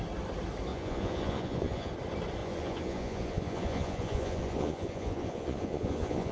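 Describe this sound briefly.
Freight train of autorack cars rolling steadily across a steel girder bridge: a continuous rumble of wheels on rail with a fast, even clatter.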